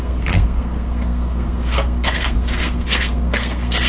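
Tarot cards being handled and shuffled: a string of short card flicks and scrapes, over a steady low hum.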